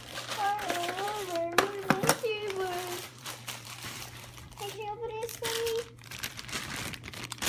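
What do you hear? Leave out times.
A young child's voice talking, over the crinkle of plastic bags being handled as toy pieces are taken out.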